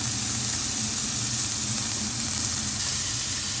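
Blended sun-dried tomato sauce sizzling steadily in hot oil in a stainless pan.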